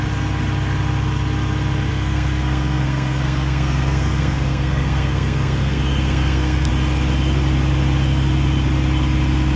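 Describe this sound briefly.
Diesel engines running steadily: an IHI 30VX mini excavator working and a Mahindra 1626 compact tractor driving up. The engine sound grows gradually louder.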